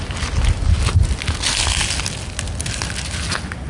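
Dry leaf litter crackling and rustling in scattered small snaps, with low bumps from the microphone being handled.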